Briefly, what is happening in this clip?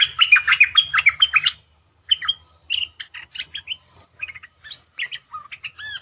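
Bulbuls singing.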